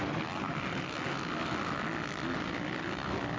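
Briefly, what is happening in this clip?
450-class motocross bikes racing, their engines revving hard without a break.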